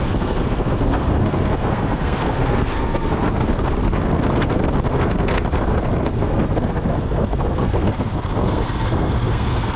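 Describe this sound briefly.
Heavy wind noise on the microphone of a moving motorcycle, over the steady running of a Royal Enfield Himalayan's single-cylinder engine.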